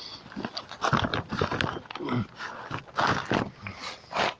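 Scuffing, rustling and crunching of a person crawling over plastic tarps in a cramped crawl space, with one sharp click about two seconds in and a few louder scrapes near the three-second mark.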